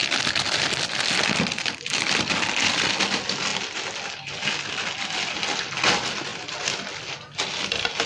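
Finely chopped marinated chicken sizzling on a hot tawa griddle: a steady frying hiss full of crackles, with a few sharper pops.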